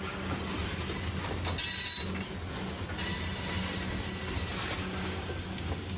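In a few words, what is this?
freight train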